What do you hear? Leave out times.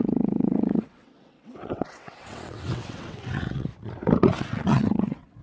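Jaguar growling.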